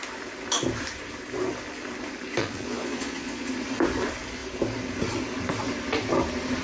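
Wooden spoon stirring a soupy chicken and chickpea mixture in a wok, the liquid sloshing and the spoon knocking and scraping against the pan a few times, loudest about halfway through.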